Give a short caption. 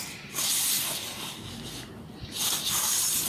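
Hands rubbing and squeezing dry wheat flour and mashed boiled potato together in a steel bowl: a soft, gritty rustle in three bursts, with a few faint clicks between them.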